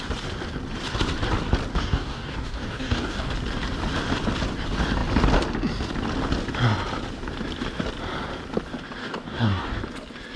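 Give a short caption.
Mountain bike ridden down a rough dirt trail: tyres rolling, with a steady rush of noise and many sharp knocks and rattles from the bike over bumps.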